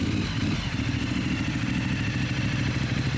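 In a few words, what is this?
motorcycle engine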